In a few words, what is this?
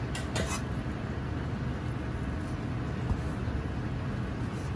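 cleaver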